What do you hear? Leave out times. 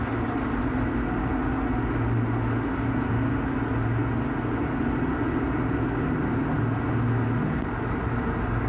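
Research ship's engines and machinery running with a steady low drone, mixed with the rush of wind and water at sea.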